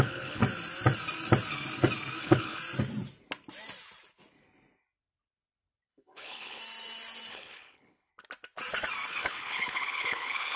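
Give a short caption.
Cordless drill boring holes into a wooden block in three runs.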